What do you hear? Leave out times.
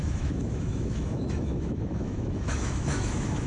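Freight train of covered sliding-wall wagons rolling past close by as it pulls out of the station: a steady rumble of wheels on rails with clacks over the rail joints and occasional high wheel squeal.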